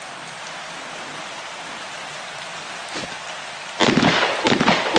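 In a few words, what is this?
gunshot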